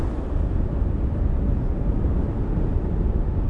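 Yamaha Aerox 155 scooter's single-cylinder engine running at riding speed under a steady rush of wind and road rumble on the camera's microphone, with a louder gust at the very start.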